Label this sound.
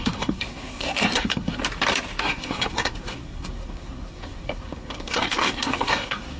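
snack bag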